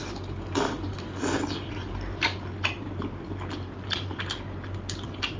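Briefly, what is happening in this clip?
Close-up eating sounds: a person biting and chewing chili-coated food, with a string of short sharp clicks and crunches and the wet sounds of the food being dipped in chili oil with metal utensils.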